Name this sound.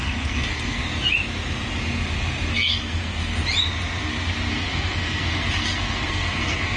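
bird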